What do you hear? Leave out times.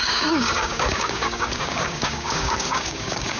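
Panting, with footsteps crunching on a stony dirt trail as a series of short ticks.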